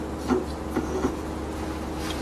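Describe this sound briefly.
Water dribbling from a hydration pack's drinking tube into an open SOTO Titanium Bottle 300: faint drips and trickle.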